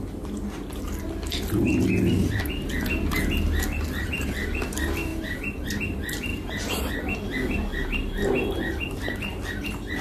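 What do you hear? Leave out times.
Eating by hand: fingers working rice and curry on the plate, with chewing and mouth sounds.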